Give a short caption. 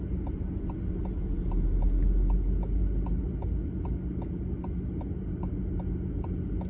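A car's turn-signal indicator ticking steadily inside the cabin over the low hum of the engine at idle.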